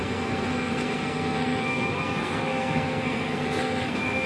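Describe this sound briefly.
Backhoe loader's diesel engine running steadily, with a constant whine held over it, as the machine holds a concrete culvert pipe on lifting straps.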